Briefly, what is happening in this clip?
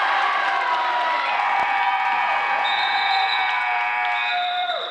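Basketball game in a gym.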